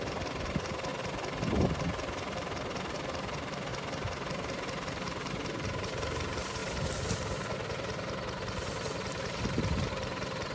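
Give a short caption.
Engine of a small tipper truck idling steadily with its bed raised, with a few dull thumps now and then.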